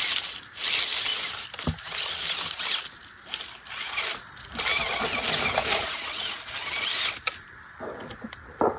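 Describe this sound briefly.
Dry fallen leaves crackling and rustling in uneven stretches under the tyres of a small RC crawler truck.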